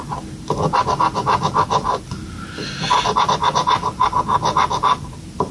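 A coin scraping the scratch-off coating from a lottery ticket in rapid back-and-forth strokes. There are two runs of scratching, with a short pause about two seconds in.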